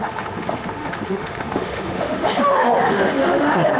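Crowd of guests chatting, many overlapping voices, swelling louder about halfway through. A few scattered claps come near the start.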